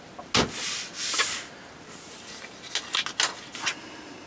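Paper instruction-manual pages being turned and handled: a sharp slap of paper about half a second in, about a second of rustling, then a few quick crinkles and taps around three seconds in.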